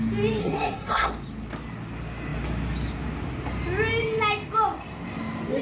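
Young children calling out in high voices, several short calls in a row with a steady low hum underneath.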